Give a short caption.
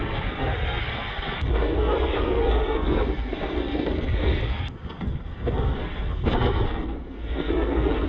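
Strong wind buffeting the microphone.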